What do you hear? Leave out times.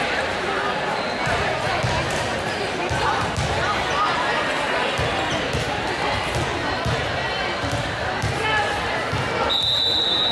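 Gym noise: indistinct voices of players and spectators, with repeated thuds of balls bouncing on the court floor.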